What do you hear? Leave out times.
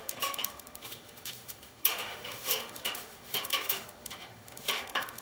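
Metal tongs shifting lump hardwood charcoal under the cooking grate of a Weber kettle grill: a run of clinks, knocks and scrapes of metal against charcoal and grate, some with a short ring.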